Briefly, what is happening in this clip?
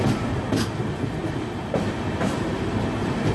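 Passenger train coaches running along the rails, heard from an open coach doorway: a steady rolling rumble with scattered clacks of wheels over rail joints.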